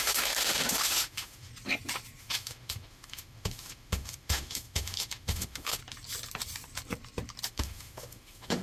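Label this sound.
paper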